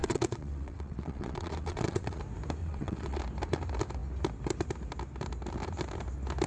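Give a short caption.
Fireworks display.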